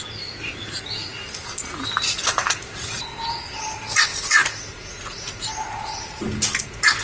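A small Pomeranian yapping: two sharp yaps in quick succession about halfway through and another near the end, with a few softer yips before them. Birds chirp faintly in the background.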